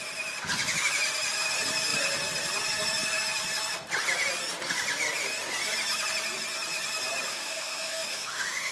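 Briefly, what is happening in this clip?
Small RC monster truck's motor and drivetrain whining at a high pitch.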